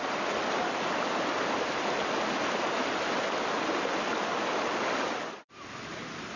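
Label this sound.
drain pipe water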